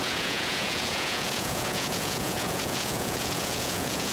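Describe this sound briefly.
Loud, steady wind rush over a helmet-mounted GoPro microphone on a motorcycle moving at road speed.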